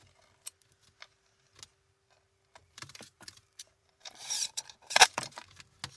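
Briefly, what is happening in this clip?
Metal latch hardware and screws being handled and fitted against a wooden crate lid.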